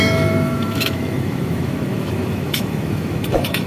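Multi-lock handle of an aluminium casement window being worked by hand: a sharp metallic click with a short ring at the start, then a few lighter clicks, over a steady low background rumble.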